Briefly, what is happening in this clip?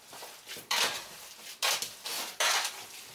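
Hands pressing and patting raw ground-beef meatloaf mixture into an enamelled roasting pan.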